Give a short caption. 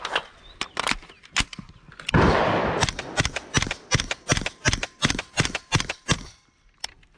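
Suppressed B&T APC9 9mm submachine gun firing single shots.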